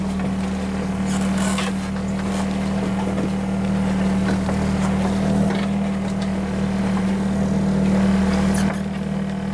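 Boat engine running at a steady low drone, with wind and rushing water noise over it.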